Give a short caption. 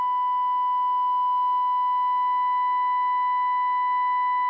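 Steady, unbroken test tone at a single pitch with a slight buzzy edge, played through the Zenith Royal 51 transistor radio's small speaker: the signal generator's modulation tone coming through while the radio's FM IF stage is peaked at 10.7 MHz.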